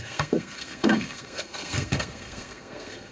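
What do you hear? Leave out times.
Scattered knocks and clicks of a man moving about and handling gear in a fishing boat.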